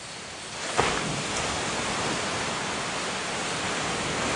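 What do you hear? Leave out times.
Surf breaking on a sandy beach.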